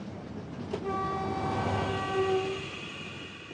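Passenger train running along the track, then about half a second in its horn sounds a steady warning blast lasting about two seconds, as a person is on the level crossing ahead.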